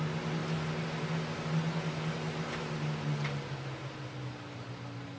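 Fan-Tastic Vent roof exhaust fan running, with a steady motor hum and a rush of air. Two faint clicks come near the middle, and part of the hum drops away about three and a half seconds in.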